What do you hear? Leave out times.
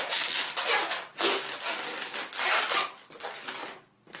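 Inflated latex modelling balloons being twisted, squeezed and pushed through each other by hand, squeaking and rubbing in quick, irregular strokes.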